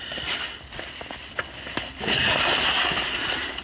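Handling noise from a tractor's three-point hitch turnbuckle and clevis being worked by hand: faint scattered clicks of metal parts, then about a second of louder rustling a little past halfway.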